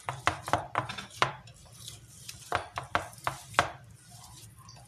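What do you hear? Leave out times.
Hand mixing a shredded chicken, mashed potato and grated cheese filling on a glazed ceramic plate: irregular sharp taps and clicks, some in quick clusters, as fingers knock against the plate.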